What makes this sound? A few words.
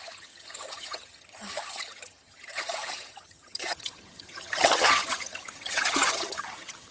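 water splashing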